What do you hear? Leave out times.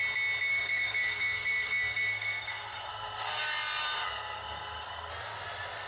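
Model diesel locomotive sound.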